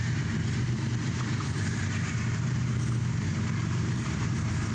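Diesel locomotive engine of an approaching train running with a steady low hum.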